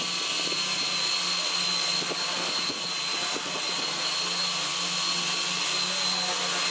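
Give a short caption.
Hexacopter's six electric motors and propellers whining steadily, heard from the camera carried on board, with several tones wavering up and down as the motors keep adjusting their speed in flight.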